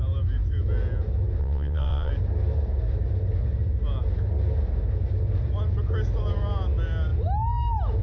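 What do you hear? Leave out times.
A steady low rumble runs throughout.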